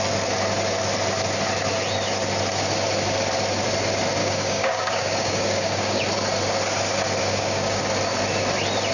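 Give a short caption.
Steady industrial machine noise from a running transfer machine and its Fanuc six-axis loading robot.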